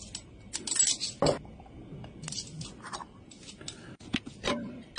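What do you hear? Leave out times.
Metal measuring spoons clinking and jangling, with small taps and scrapes, as spice is measured onto apples in a crock pot.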